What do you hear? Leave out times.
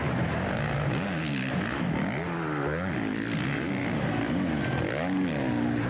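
Several motocross bikes racing, their engines revving up and down as the riders work through the corners, with pitches rising and falling over each other.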